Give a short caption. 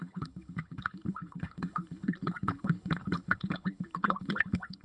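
Liquid gurgling and bubbling as an enema bottle on a drip stand drains, a rapid string of bubbling pops.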